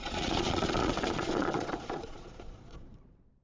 Sound effects > Objects / House appliances
Sound of toy car rolling on gravel. Recorded on AT879 and mixed in Adobe Audition.
childish, toy, toycar